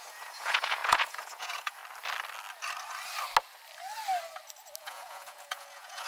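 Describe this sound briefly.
A sponge dabbing and rubbing over car-seat leather, with scattered light clicks and scuffs of handling.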